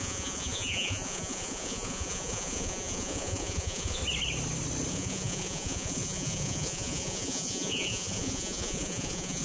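Steady high-pitched drone of insects, with a short bird chirp three times, spaced a few seconds apart.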